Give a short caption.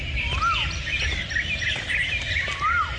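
Morning chorus of many birds chirping at once.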